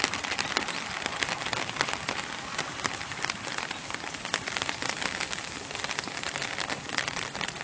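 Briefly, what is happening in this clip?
Steady rain pattering on wet pavement and foliage, a dense patter of drops.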